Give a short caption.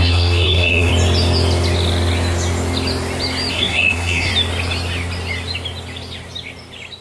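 Small birds chirping over a steady low hum, the whole sound fading out gradually.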